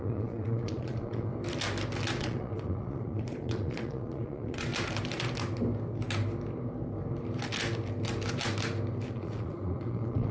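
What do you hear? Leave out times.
3x3 Rubik's cube being turned quickly during a speedsolve.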